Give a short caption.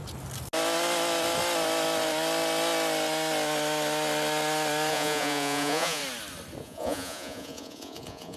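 Chainsaw cutting into a tree limb.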